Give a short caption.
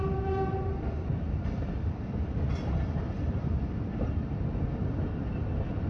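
Train running on the track, a steady rumble heard from a carriage window.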